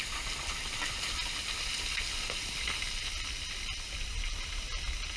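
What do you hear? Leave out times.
Steady hiss with a low wind rumble on the microphone, and scattered small clicks of loose stones shifting underfoot on scree.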